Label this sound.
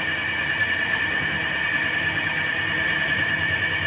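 lathe cutting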